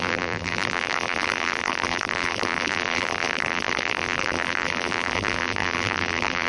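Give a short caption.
Crowd applauding, many hands clapping steadily.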